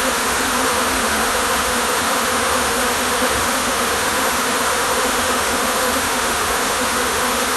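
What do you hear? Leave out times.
A honey bee swarm buzzing: the steady, fairly faint hum of many bees flying around their cluster.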